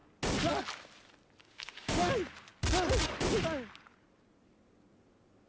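Three bursts of gunfire, about half a second in, about two seconds in, and a longer burst lasting about a second just after, with men yelling over the shots.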